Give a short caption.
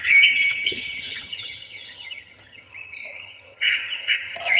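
Small birds chirping throughout.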